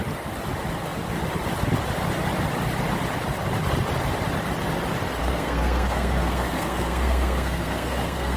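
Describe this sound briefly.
Heavy tropical rain pouring steadily onto leaves and ground, with the low rumble of traffic on the road beyond, including a tanker truck passing.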